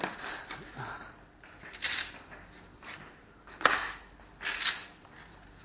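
Plastic carrier bag crinkling in a few short bursts as it is carried, with one sharp click partway through.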